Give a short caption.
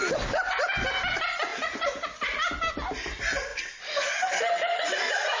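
People laughing in short, repeated bursts.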